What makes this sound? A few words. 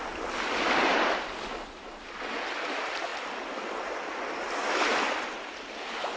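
sea waves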